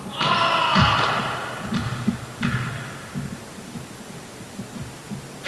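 A basketball bouncing on a gym court floor in a series of irregular thuds. Brief higher-pitched sounds come about half a second in and again near the end.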